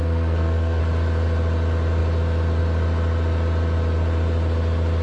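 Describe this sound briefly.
New Holland T7030 tractor's six-cylinder diesel engine running steadily, powering the hydraulics as the Beco Carrier hooklift trailer tips its container.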